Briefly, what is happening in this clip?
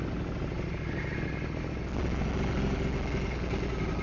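Ducati Multistrada 1200S's L-twin engine running under way.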